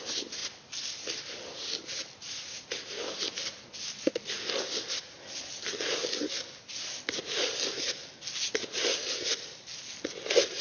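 Irregular rustling and scuffing of someone walking on grass and scattering powdered pasture lime by hand from a scoop: a run of short scrapes, rustles and light knocks.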